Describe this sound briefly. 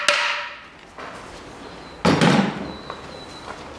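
Hammer striking a wrench on a steel oil-pan drain plug.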